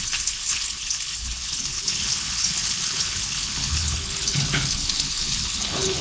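Chopped onions frying in hot soybean oil in a karahi: a steady, high sizzle with scattered small crackles.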